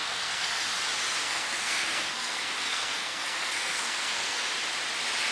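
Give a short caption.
Thunderstorm: heavy rain falling steadily, with low rolls of thunder rumbling a few times.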